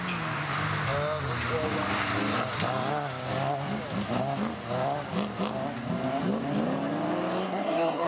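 Autograss race car engines revving hard on a dirt track, climbing and dropping in pitch through gear changes. Near the end one engine holds a long, steadily rising note.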